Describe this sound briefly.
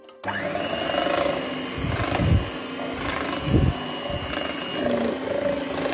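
Electric hand mixer running steadily with a motor hum, its beaters churning cake batter in a metal pot.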